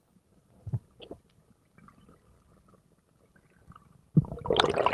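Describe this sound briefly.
Underwater bubbling and gurgling in two long stretches, each with a wavering low tone running through it.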